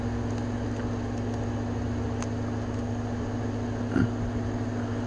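Steady low mechanical hum of a running appliance in the room, with a few faint clicks as the action figure's ratcheted elbow joint is moved.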